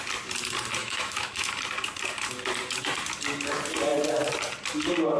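Mazer E-Blue K727 mechanical keyboard with blue clicky switches being typed on fast, a dense run of sharp key clicks that stops about four and a half seconds in.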